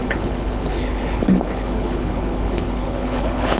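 Two knocks from the stripped motorcycle frame as it is gripped and shifted by hand. The louder one comes about one and a half seconds in and a smaller one near the end, with a few faint clicks between.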